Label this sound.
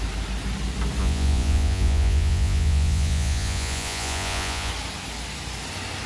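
bus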